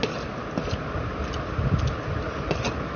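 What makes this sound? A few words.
spoon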